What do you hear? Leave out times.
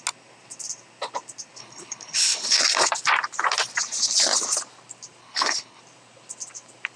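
Scattered faint computer mouse clicks.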